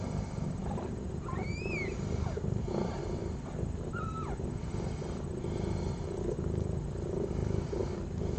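Newborn kittens giving a few short, thin, high squeaks in the first half, over a steady low purr from the mother cat as she tends them just after the birth.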